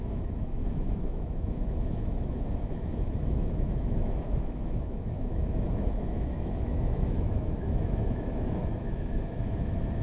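Steady rush of wind on the microphone mixed with the drone of a Kawasaki Ninja 400's parallel-twin engine, cruising at about 60 km/h.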